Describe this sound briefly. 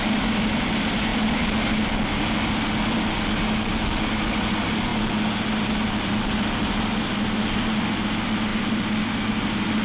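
Heavy farm machinery running steadily at work in a maize harvest.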